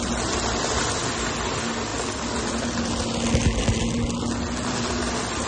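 Shark Navigator upright vacuum cleaner running steadily with a constant hum, its suction a dense rushing noise as it is pushed over a rug, with a few faint ticks of small debris being sucked up.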